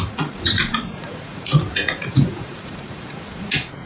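Light, irregular clicks of a computer keyboard being typed on, with short pauses between bursts of keystrokes and a few separate clicks.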